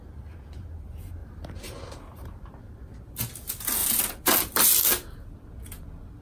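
Masking tape being pulled off its roll in three quick, loud ripping pulls in the middle, with a few light handling clicks around them.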